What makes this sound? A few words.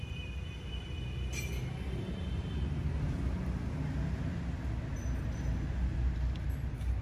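machinery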